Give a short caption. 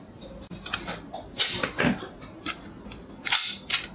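Plastic toy Bulldog revolver being handled and fired: a string of light mechanical clicks as the hammer is cocked and the cylinder turns, broken by louder sharp snaps as it shoots its rubber bullets.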